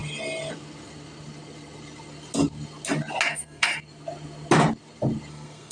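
Steady hum of the electric motor on a flywheel-grinding rig. From about two seconds in, a string of sharp metallic clinks and knocks sounds at irregular intervals.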